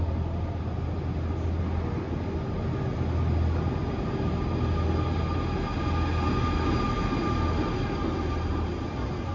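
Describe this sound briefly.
Double-deck Z2N RER commuter train pulling into an underground platform: a steady low rumble of wheels and traction motors with a faint high whine. It grows louder as the cars pass close by.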